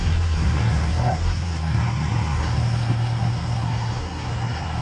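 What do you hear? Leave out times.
A combustion engine running steadily.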